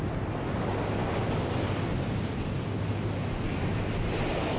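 Ocean surf breaking and washing up a sandy beach, with wind buffeting the microphone. The surf swells louder about four and a half seconds in as a wave comes in.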